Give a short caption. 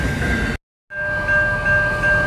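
Long container freight train passing close at speed: a steady rumble of wagons with repeated clicks and clatter of wheels over the rail joints, and thin high wheel squeal at times.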